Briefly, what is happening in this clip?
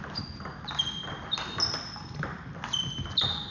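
Table tennis rally.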